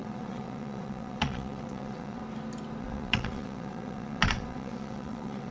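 Computer keyboard keystrokes: three separate sharp key clacks spread a second or two apart, with a couple of fainter ticks, over a faint steady low hum.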